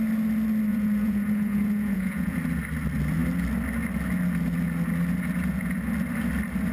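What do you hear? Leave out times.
Hobby stock dirt-track race car's engine running hard under racing load, heard from inside the cockpit, loud and continuous.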